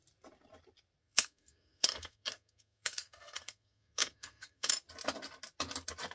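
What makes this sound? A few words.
switch parts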